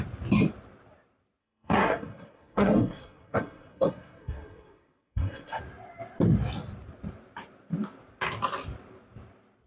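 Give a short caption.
Sharp metal knocks, about eight at uneven spacing, some with a brief ring, as a metal rod strikes parts of a DeWalt DW801 angle grinder.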